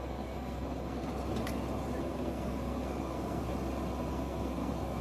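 Komatsu mini excavator's diesel engine running steadily under load as it hauls a stuck vehicle out of the mud, a low even rumble.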